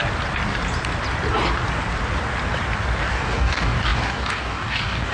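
Outdoor ambience at a golf course: a steady background hiss with scattered faint short clicks and ticks, the sharpest about three and a half seconds in.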